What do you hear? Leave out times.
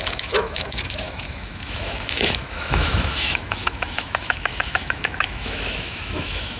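Domestic cat eating wet food.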